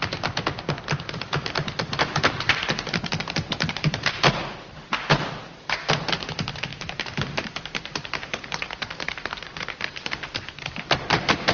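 Two dancers' tap shoes beating out rapid tap-dance rhythms on a hard stage floor, with no orchestra under them. The taps let up briefly about halfway, then pick up again.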